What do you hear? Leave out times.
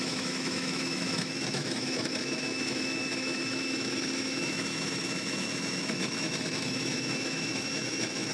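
Arzum Prokit 444 food processor motor running steadily, its blade chopping parsley into a green paste. A constant motor hum with a steady high whine over it.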